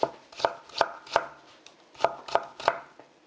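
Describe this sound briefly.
Kitchen knife cutting vegetables into thin strips on a cutting board: about nine separate knife strokes in short runs.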